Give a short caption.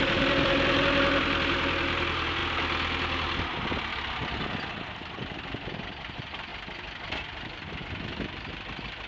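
Ursus C-360 tractor's four-cylinder diesel engine running close up, its speed rising as the TUR 2B front loader works the silage.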